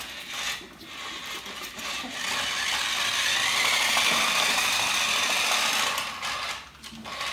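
Toy remote-control car's small electric motor and gears whirring as it drives, starting about two seconds in, rising slightly in pitch midway, and stopping briefly near the end before starting again.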